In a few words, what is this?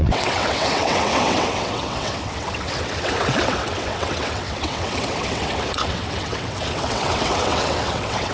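waves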